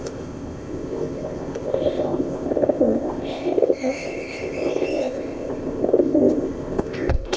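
Domestic pigeons cooing: a run of rolling, warbling coos that starts about one and a half seconds in. A few sharp clicks come near the end.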